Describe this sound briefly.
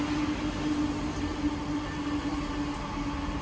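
An approaching train led by three CEY-class diesel locomotives: a steady engine drone growing gradually louder.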